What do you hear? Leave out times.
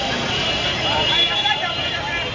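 Busy street hubbub: many people talking over one another, mixed with road traffic from rickshaws and other vehicles, at a steady level.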